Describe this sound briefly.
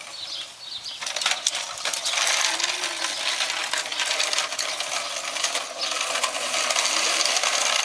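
Toy dump trucks being pushed along by hand, their wheels rattling steadily over the concrete sidewalk.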